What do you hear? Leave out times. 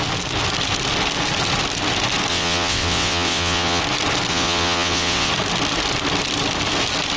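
Heavy rain pelting a car's roof and windshield, heard from inside the moving car, with tyre and engine noise underneath.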